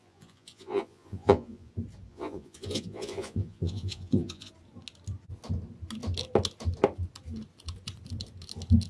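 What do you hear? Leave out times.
Irregular clicks, taps and scrapes of a precision screwdriver working the small screws out of a Braun Series 5 electric shaver's plastic housing, with the shaver and its plastic parts being handled.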